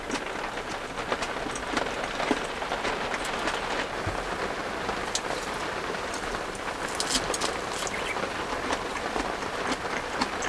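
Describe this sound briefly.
Heavy rain falling on a light truck camper, heard from inside: a steady hiss dotted with many sharp ticks of single drops striking the shell and window.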